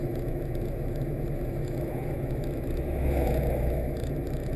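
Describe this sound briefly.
Car running on the road, heard from inside the cabin: a steady engine and tyre hum.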